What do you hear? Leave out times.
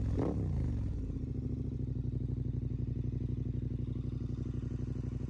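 KTM 1290 Super Adventure R V-twin idling in neutral through a Wings slip-on exhaust with a homemade cat delete.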